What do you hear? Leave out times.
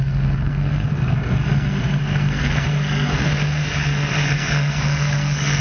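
Wolf Pitts Pro aerobatic biplane's M14P radial engine and propeller running hard through a display manoeuvre, heard from a camera mounted outside on the wing with wind rush.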